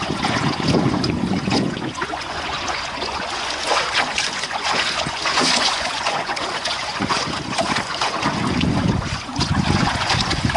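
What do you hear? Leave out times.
Water rushing and splashing along the hulls of a small sailing trimaran under way.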